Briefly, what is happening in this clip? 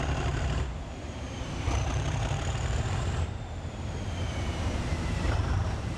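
Class 37 diesel locomotive 37716 working hard inside a tunnel, its wheels slipping on greasy rails. The power repeatedly drops off and surges back, and a turbocharger whine rises and falls again and again over the heavy engine sound.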